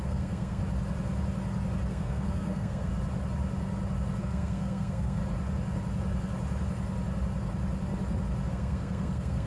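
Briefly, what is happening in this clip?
GE Dash 9-44CW diesel-electric locomotive idling at a standstill: a steady, deep rumble.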